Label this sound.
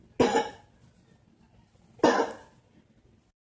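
cough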